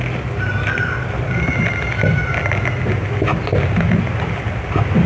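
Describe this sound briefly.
Plastic glue bottle squeezed and handled over a plastic bowl.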